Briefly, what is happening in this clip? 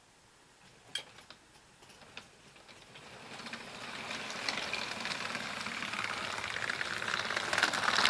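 HO-scale model train, a quadruple-headed string of locomotives led by a model steam engine, running past on sectional track.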